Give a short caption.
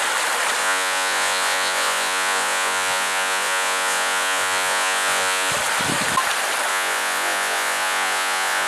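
Creek water running over rocks in a steady, even wash, the creek flowing strongly after a heavy rainfall.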